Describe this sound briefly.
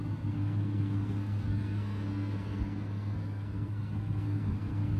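Komatsu PC210-8 excavator's diesel engine running at a steady idle.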